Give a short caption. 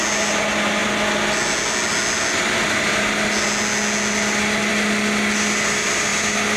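Forward aircraft elevator of the helicopter destroyer JS Hyūga running as it lifts from the hangar to the flight deck: a loud, steady machinery hum.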